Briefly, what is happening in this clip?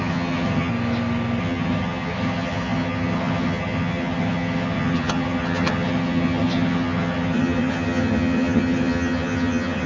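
A steady machine hum with several steady tones in it.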